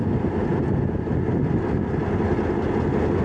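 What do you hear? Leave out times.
EMD GR12 diesel-electric locomotive pulling a passenger train away from a station, its engine running under load.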